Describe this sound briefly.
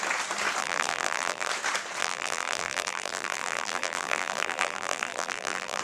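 Audience applauding, a dense steady patter of many hands clapping.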